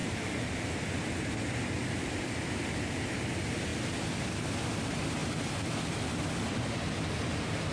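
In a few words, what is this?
river rapids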